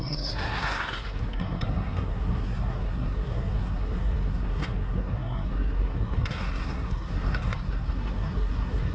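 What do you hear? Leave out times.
Steady low rumble of an idling vehicle engine.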